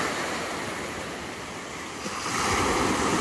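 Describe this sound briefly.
Waves breaking on the beach.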